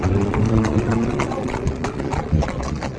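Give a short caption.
Horses' hooves clip-clopping on pavement at a walk, several horses at once, with people talking in the background.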